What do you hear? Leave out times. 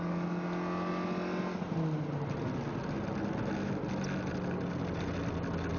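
Mitsubishi club race car's engine heard from inside the cabin, pulling hard with its note climbing steadily.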